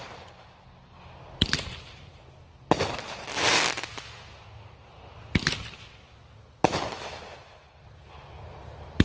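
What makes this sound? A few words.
fireworks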